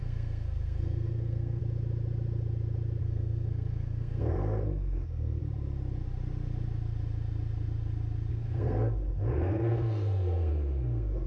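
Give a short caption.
2017 Honda Civic Type R's turbocharged 2.0-litre four-cylinder exhaust through an aFe Takeda cat-back with triple tips, idling and being revved.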